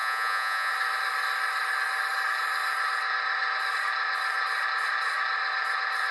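The small electric motor and gearing of a radio-controlled Volvo A40D model dump truck's tipping mechanism whining steadily as the dump bed tilts up to tip out its load of soil.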